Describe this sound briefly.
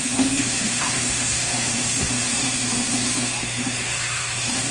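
Bathroom sink tap running steadily while water is splashed onto the face to rinse off shaving lather.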